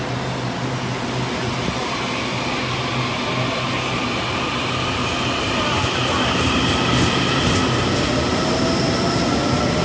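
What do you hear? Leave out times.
Taiwan Railways EMU900 electric multiple unit pulling away from the platform. A steady low hum while it stands gives way to a whine that rises in pitch as it accelerates.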